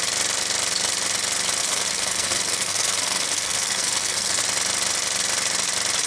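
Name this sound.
model steam engine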